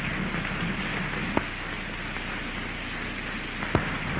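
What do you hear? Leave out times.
Steady hiss of an early-1930s optical film soundtrack, broken by a couple of sharp clicks.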